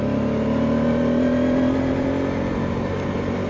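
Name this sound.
motorcycle engine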